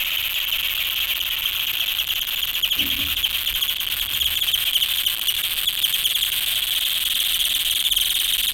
Poznan, Mateckiego Street, bathroom - attached plunger
a drain plunger sucked to the shower tray, removing it very slowly